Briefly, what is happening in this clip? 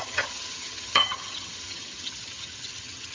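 Chopped garlic, shallots and ginger sizzling in hot oil in a non-stick wok.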